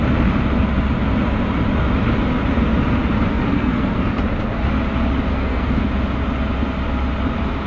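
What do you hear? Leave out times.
Triumph Tiger Explorer's three-cylinder engine running at road speed, with wind rush on the bike-mounted microphone.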